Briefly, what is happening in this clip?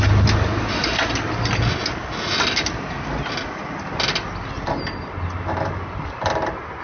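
Level crossing barrier arm with a hanging skirt being raised by its drive unit.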